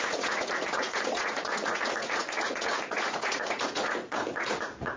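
Audience applauding: many hands clapping at once, thinning out to a few scattered claps near the end.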